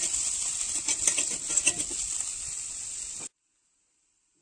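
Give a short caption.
Diced mixed vegetables sizzling in oil in a metal kadai while a spatula stirs and scrapes them against the pan.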